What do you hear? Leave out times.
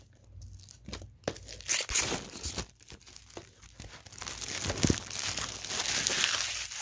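Plastic shrink-wrap being picked at and peeled off a sealed VHS tape.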